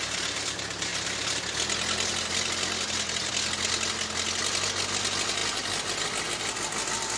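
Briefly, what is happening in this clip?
Case backhoe loader's engine running while the machine is driven back and forth on a test of its freshly resealed shuttle-shift transmission.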